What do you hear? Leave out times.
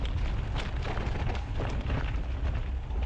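A mountain bike riding over a rough dirt trail: the tyres crackle over gravel and roots and the bike rattles, with a steady wind rumble on the GoPro's microphone.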